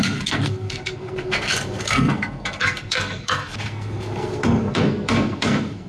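Irregular metal clinks and knocks as a steel pry bar and gloved hands work a plate loose from a Hendrickson Haulmaax truck suspension. The knocks come quicker in the last couple of seconds.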